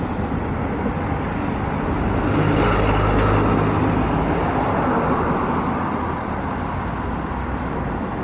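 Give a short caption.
Steady outdoor vehicle noise.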